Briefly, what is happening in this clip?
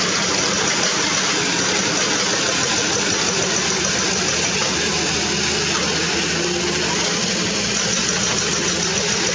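Diesel engine of a Mitsubishi Fuso dump truck running steadily as the truck drives slowly over rough dirt.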